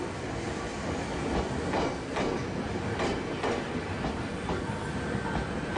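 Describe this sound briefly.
Ohmi Railway 820 series electric train (rebuilt ex-Seibu 401 series) running past, its wheels clacking over the rail joints in an uneven string of sharp clicks over a steady rumble. The sound fades as the train draws away.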